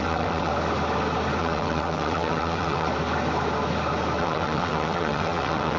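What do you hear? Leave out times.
Borewell drilling rig running steadily at the bore head, a continuous dense machinery noise with a low hum underneath.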